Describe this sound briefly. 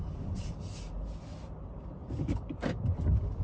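Steady low rumble of a car idling or creeping slowly, heard from inside the cabin.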